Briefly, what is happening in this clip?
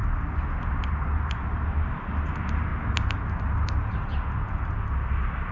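Birds and squirrels feeding at a backyard feeder: irregular sharp clicks and taps of seed being pecked and cracked, with a faint high chirp or two, over a steady low rumble.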